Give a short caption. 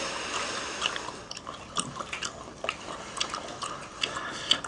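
A person chewing gum with the mouth open, irregular wet smacks and clicks.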